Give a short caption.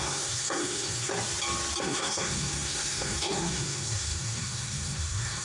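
Onions and ginger-garlic paste sizzling steadily as they fry in a metal pot.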